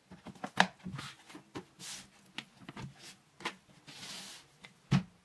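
Books and a pen handled on a wooden tabletop: scattered taps and knocks with two brief sliding rustles, and two sharper knocks, about half a second in and near the end.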